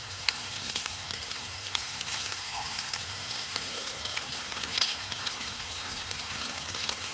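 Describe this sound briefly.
Cauliflower and carrot pieces sizzling in hot oil in a frying pan and being stirred with a spatula.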